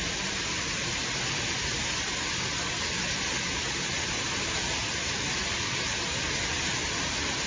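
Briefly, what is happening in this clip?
Large volume of water pouring and raining down from the ceiling into a flooding apartment, a steady, unbroken rushing splash.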